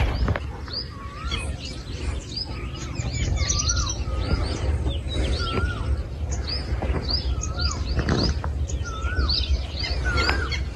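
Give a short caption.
Several birds chirping and calling, faint: a steady run of short high chirps.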